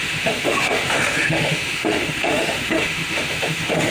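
Metal ladle stirring and scraping onions and spices frying in oil in a metal kadhai, a stroke roughly every half second over a steady sizzle.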